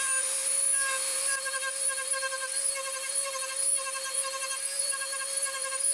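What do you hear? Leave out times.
High-speed rotary tool with a flame-shaped burr carving scallops into a wooden spoon blank: a steady high whine with a row of overtones.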